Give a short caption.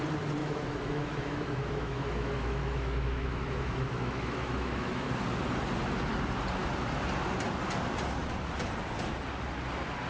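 SY-class 2-8-2 steam locomotive working a loaded coal train: a loud, steady run of exhaust and train rumble.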